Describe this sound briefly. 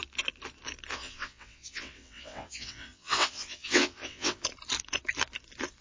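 Close-miked chewing of raw shrimp sashimi coated in flying fish roe, heard as a dense run of quick wet clicks and crunches.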